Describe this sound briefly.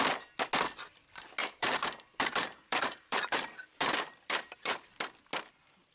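Meat cleaver chopping raw whole chickens into pieces on a thick round wooden chopping block.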